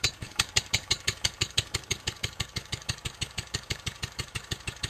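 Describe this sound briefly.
Wolseley WD8 single-cylinder side-valve petrol stationary engine being hand-started from the flywheel: two clicks as it is swung.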